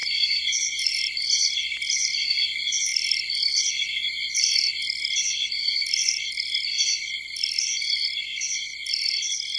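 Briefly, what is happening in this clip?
Crickets chirping in a steady, high-pitched chorus of evenly repeating chirps, a night-time ambience.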